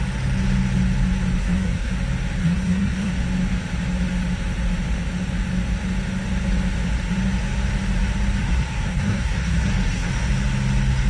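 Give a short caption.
Nissan Patrol GR engine running steadily at cruising speed, a low drone with tyre and wind noise, heard from the bonnet.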